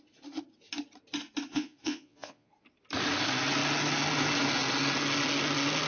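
A steel spoon clinks and scrapes against a small steel grinder jar and its lid. About halfway through, an Indian mixer grinder's motor starts and runs at a steady pitch, grinding Oreo biscuits to a dry powder.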